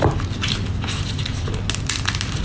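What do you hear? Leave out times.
Close-up eating sounds of crab: chewing, sucking and crunching on shell-on crab pieces, with crackles and sharp clicks as the shell is bitten and pulled apart, coming in a few bursts separated by quieter chewing.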